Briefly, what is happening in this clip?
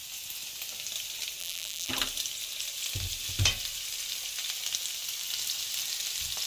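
Diced potatoes and chopped cabbage sizzling in hot oil in a frying pan, with a spatula scraping and tapping the pan as they are stirred.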